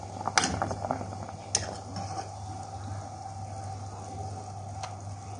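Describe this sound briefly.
Water boiling in a steel pot, with a spoon knocking against the pot several times as a mushroom cap is turned over in the water.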